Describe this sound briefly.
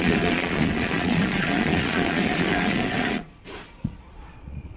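Plastic float rubbed over fresh Ceresit 137 grain-textured decorative plaster.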